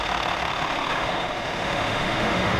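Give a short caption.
Caterpillar six-cylinder turbo diesel of a 1990 Peterbilt semi idling steadily, running again after months of sitting.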